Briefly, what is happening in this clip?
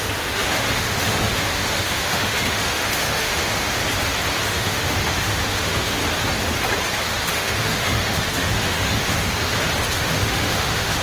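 Heavy rain falling steadily, with a continuous low rumble of thunder underneath.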